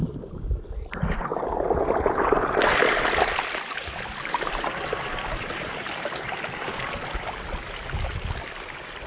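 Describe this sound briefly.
Hot spring pond water heard through a submerged action camera: muffled gurgling with the highs cut off.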